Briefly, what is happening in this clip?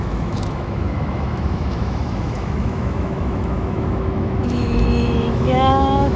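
Steady rumble of road traffic.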